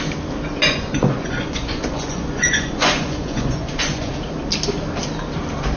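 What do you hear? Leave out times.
Forks clicking and scraping against plates as two people eat, in scattered sharp ticks, over a low steady hum.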